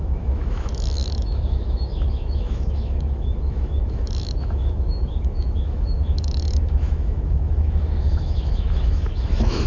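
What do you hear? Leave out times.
Spring dawn birdsong: several birds chirping, one repeating a short high note in quick runs again and again. Beneath it runs a steady low rumble.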